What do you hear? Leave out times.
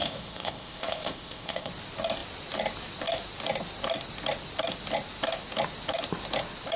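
Keys of an Aderes column-adding machine pressed and released over and over.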